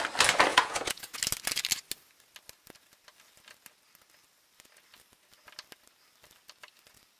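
Plastic bag crinkling and rustling as a small piston ring compressor is taken out of its packet, for about two seconds. Then only faint, scattered small clicks and taps as the tool is handled and fitted.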